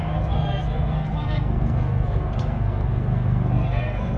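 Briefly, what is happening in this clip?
Outdoor ball-field ambience.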